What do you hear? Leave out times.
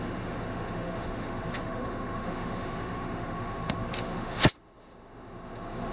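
Steady background hum made of several even tones, with a few faint light clicks from a metal compressor valve plate and reed being handled.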